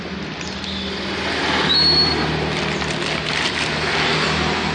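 Clear plastic parts bag crinkling and rustling as it is handled, over the steady hum of an engine running in the background. A brief high squeak about two seconds in.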